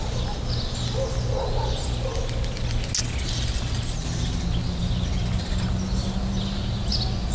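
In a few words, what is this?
fish splashing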